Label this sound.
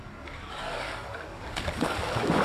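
water splashing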